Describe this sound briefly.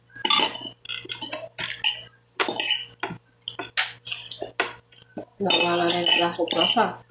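Metal spoon and fork scraping and clinking against a plate of rice in short, irregular strokes as food is scooped up.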